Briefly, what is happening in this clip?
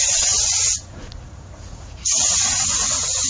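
Compressed-air paint spray gun with a cup underneath, hissing as it sprays paint. The hiss breaks off several times when the trigger is released.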